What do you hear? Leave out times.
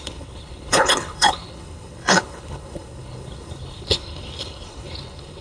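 About six sharp clinks of a spoon knocking against a plate and a metal mesh strainer as a grated eggplant mixture is scraped into the strainer. Later comes faint soft rustling as the mixture is pressed down in the strainer.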